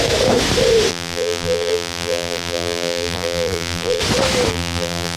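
A pigeon cooing: a long run of low hooting notes in repeating phrases. Under it is a steady hiss of wind on the microphone, and a sharp click comes about three and a half seconds in.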